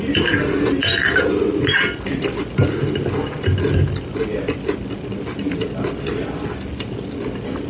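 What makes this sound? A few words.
cutlery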